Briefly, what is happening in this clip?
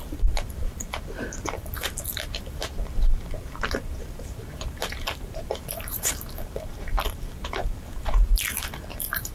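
Close-miked eating of a soft glazed doughnut topped with whipped cream and fresh strawberry pieces.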